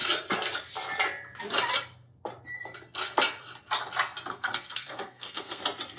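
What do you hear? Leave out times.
Hand tools clinking and clanking against metal engine parts during a flathead Ford V8 teardown.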